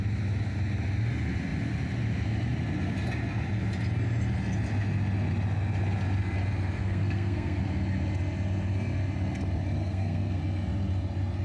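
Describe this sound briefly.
Large engine running steadily at a low, even pitch.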